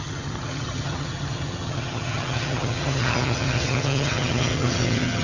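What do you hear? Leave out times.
Propeller aircraft engine drone.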